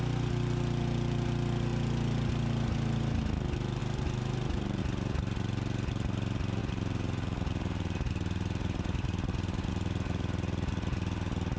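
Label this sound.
snowblower engine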